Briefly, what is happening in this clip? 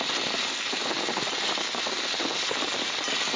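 Wood campfire crackling and popping hard, with shiso-topped patties sizzling in a steel skillet over the flames: a dense, steady run of sharp crackles over a hiss.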